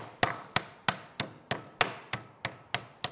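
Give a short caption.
Metal meat mallet pounding chicken breasts flat inside a plastic zip-top bag on a wooden cutting board.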